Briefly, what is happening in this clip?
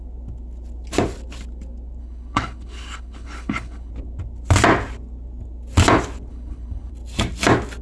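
Chef's knife slicing apples on a plastic cutting board: over a dozen sharp chops of the blade meeting the board, at an irregular pace with pauses between runs of cuts.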